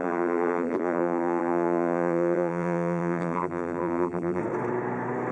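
Car engine heard from inside the cabin while lapping a circuit: its pitch climbs, drops sharply about half a second in, then falls away about two and a half seconds in as the car comes off the throttle for a corner, running lower after.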